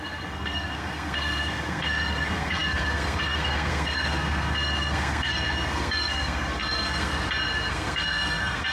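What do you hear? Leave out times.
Diesel freight locomotive's air horn sounding three blasts.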